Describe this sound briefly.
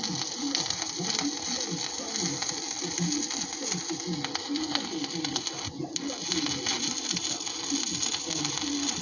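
Electric arc welding: the welding arc crackling and sizzling steadily, with one brief break in the arc late on.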